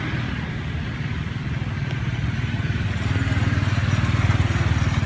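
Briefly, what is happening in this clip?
Motor vehicles passing on a road, one after another.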